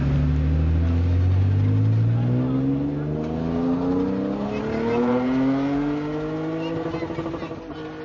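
BMW 3 Series saloon accelerating hard away. Its engine note climbs steadily in pitch for several seconds, then fades with distance near the end.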